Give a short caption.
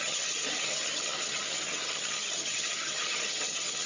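Ginger-garlic paste frying in hot oil in an aluminium pot, stirred with a metal spatula. A few clinks of the utensil against the pot over a lighter sizzle.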